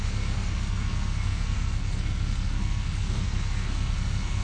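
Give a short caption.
Fire truck diesel engines running steadily, with a constant hiss of noise over them.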